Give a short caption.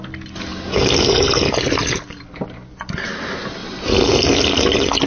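A person drinking from a water fountain.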